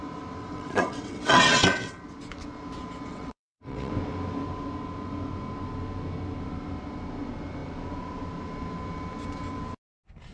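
A welded steel square-tube frame clanks against a steel welding table, a sharp metallic clank with a brief ring about a second in. After it comes a steady background hum with a faint high tone.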